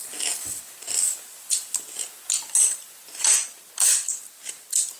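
Chopsticks and spoons clicking and tapping against ceramic bowls and plates while eating: irregular sharp clicks, a few louder ones between about three and five seconds in.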